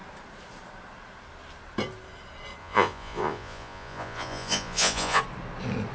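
Glaze-fired ceramic mugs clinking and knocking as they are lifted out of an electric kiln and set down: single knocks about one and a half and two and a half seconds in, then a quick run of clinks near the end.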